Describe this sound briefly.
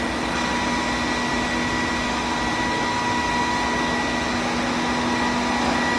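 Robot vacuum cleaner running: a steady motor whir with a constant hum, unchanging throughout.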